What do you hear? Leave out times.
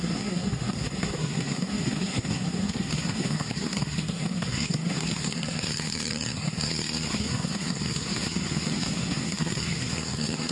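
Engine of an open-cockpit dirt-track race car running steadily, heard from inside the cockpit while the car drives around the track.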